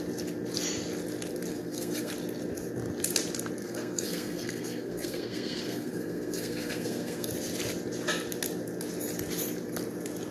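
Foam-bead slime (floam) squeezed and kneaded by hand, giving irregular small crackles and squishes as the beads rub and pop against each other.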